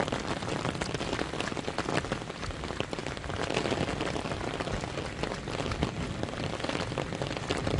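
Rain falling steadily on a wet paved road: an even hiss full of small drop taps.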